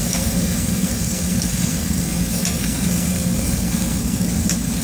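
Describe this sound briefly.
Steak and masa picadas sizzling on a flat-top griddle, with a few sharp clacks of metal tongs and spatula against the griddle, over a steady low hum.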